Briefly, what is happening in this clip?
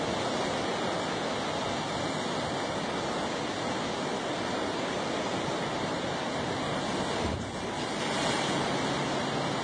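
Ocean surf washing against a rocky shore, a steady rushing wash of water, with some wind on the microphone.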